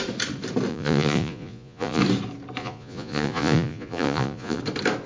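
Furnace condensate drain trap assembly and its ribbed plastic hoses being handled and lifted out: a string of irregular light knocks, clicks and rustles.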